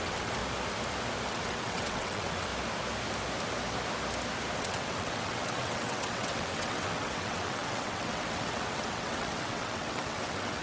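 Heavy summer rain pouring down steadily, with scattered sharp ticks of drops striking close by.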